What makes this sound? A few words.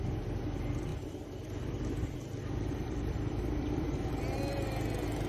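motor scooter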